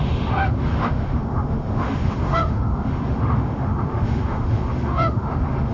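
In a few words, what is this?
goose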